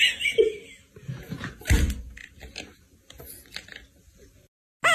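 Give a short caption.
A couple of thumps on a tabletop.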